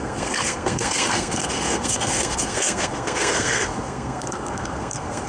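Flat wooden utensil scraping peanut butter off a disposable plate: irregular light scrapes and ticks, with a couple of sharper taps.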